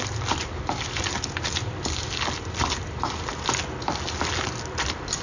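A bare hand squeezing and mixing a coarse, damp batter of ground chana dal, chopped onion and spices in a bowl. It makes soft, irregular crumbly squishing with many small clicks.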